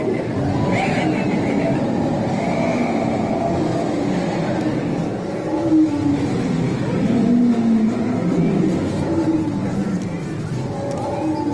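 Indistinct voices of people talking in a large hall over a steady background rumble.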